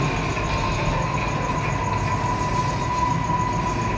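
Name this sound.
machine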